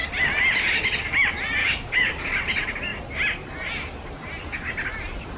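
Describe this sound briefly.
Songbirds chirping.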